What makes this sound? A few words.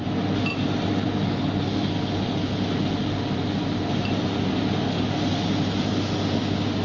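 kitchen ventilation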